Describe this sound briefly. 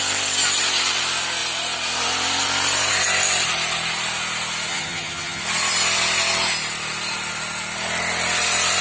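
Small backpack-mounted engine of a mini rice harvester, driving its cutter head through a flexible shaft. It runs continuously.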